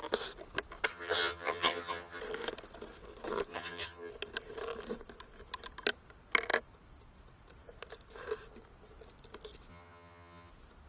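Handling noise from a hand-held camera being moved and set down: rubbing, scraping and knocks on the microphone, with a sharp double knock about six seconds in. After that it settles to faint clicks.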